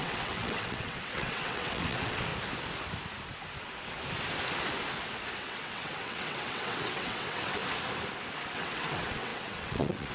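Small waves lapping and washing onto the shore at the water's edge, with a louder wash about three and a half seconds in. Wind buffets the microphone, with stronger gusts near the end.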